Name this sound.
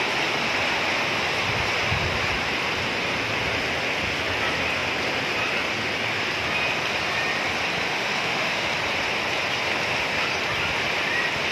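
rain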